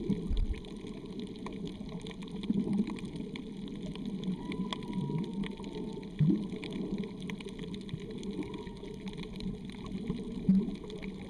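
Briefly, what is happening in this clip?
Underwater sound on a submerged camera: a steady, muffled low water rush with scattered faint clicks. Four or five faint, short wavering tones come through it.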